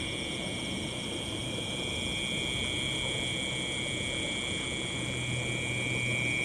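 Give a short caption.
A chorus of night insects trilling steadily and high-pitched in several overlapping pitches, with a faint low hum underneath.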